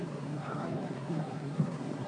Nida, Lithuania - Start of the peer
Recordist: Anita Černá. Beginning of the peer. Tourists walking, kids playing in the distance, water sounds and a motorcycle passing by. Recorded with ZOOM H2N Handy Recorder.